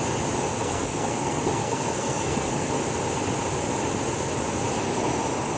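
Oversized Bunsen-type gas burner running at full power, its flame giving a steady, even rushing noise.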